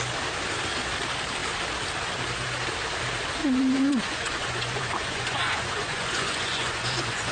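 A woman chewing a mouthful of food with light mouth clicks. About three and a half seconds in she gives one short hummed "mm" that dips at the end, over a steady background hiss.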